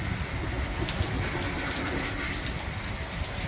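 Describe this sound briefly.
Steady heavy rain with gusting wind rumbling on the microphone, and scattered sharp clicks throughout.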